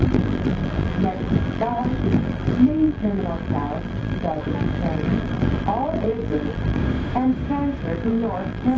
SeaTac Airport - SeaTac #2
Aboard the South Satellite shuttle subway train. I like the bilingual announcements but the ride is less than two minutes. I continued taping out to the concourse.